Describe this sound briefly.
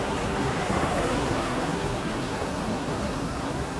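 Steady rush of ocean surf mixed with wind noise on the microphone; the seals are not calling.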